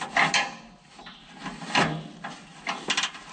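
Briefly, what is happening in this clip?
Hand socket ratchet clicking in rapid runs of strokes, broken by short pauses.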